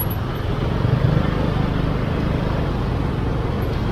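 Steady street traffic noise: a low rumble of vehicle engines and road noise, swelling slightly about a second in.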